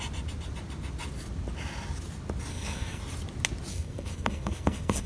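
Pencil point scratching on paper in short drawing strokes, with a few sharp clicks in the second half.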